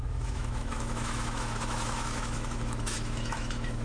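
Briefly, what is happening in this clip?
Brooms and a shovel scraping over a paved yard, sweeping up broken glass and debris with a few light clinks, over a steady low hum.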